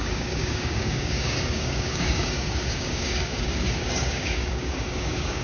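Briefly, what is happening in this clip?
Railcars of a passing train rolling by: a steady low rumble with a steady ringing wheel tone, scattered clicks from the wheels over the rails and a few brief high squeals.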